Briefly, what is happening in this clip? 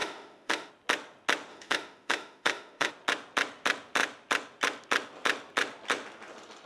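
KSC M9A1 gas blowback airsoft pistol.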